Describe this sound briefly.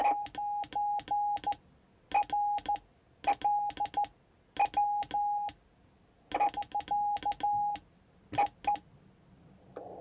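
Morse code (CW) sent on a straight key and heard as a roughly 800 Hz tone from a Tecsun PL-330 receiver acting as sidetone, keyed on and off in dits and dahs. Many key-downs open with a sharp scratchy click, the receiver's AGC overloading on the strong transmit signal.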